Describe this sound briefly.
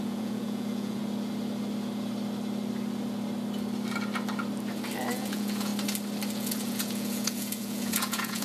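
Sausage links sizzling as they are laid one by one into hot olive oil in a stainless steel pan.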